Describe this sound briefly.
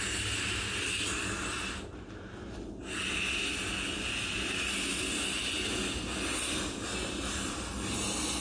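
A person blowing by mouth into the valve of a small plastic inflatable fish toy.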